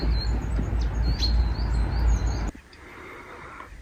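Small birds chirping and twittering outdoors over a low rumbling noise. About two-thirds of the way through, the sound cuts abruptly to faint, near-quiet room tone.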